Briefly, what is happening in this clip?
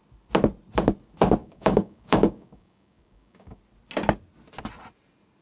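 Chef's knife chopping cucumber and celery directly on an iPad screen covered with a shock-absorbing protector film: a thunk of the blade on the screen with each cut.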